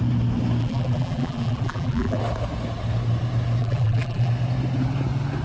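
A steady low motor hum with a constant pitch and a few faint clicks on top.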